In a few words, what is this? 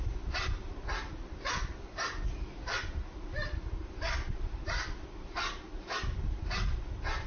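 dog bark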